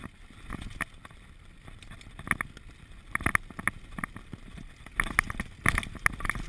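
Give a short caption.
Mountain bike descending a rough dirt forest trail: a continuous clatter of rapid rattles and knocks from the bike running over roots and rocks.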